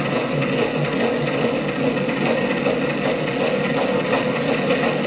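Live rock band playing loud, heard as a dense, muddy, distorted wash through a camcorder microphone.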